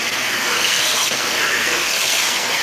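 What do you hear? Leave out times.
Homemade belt sander grinding wooden pieces pressed against the moving belt: a loud rasping hiss in four long passes and one short one, dropping to a quieter level between passes.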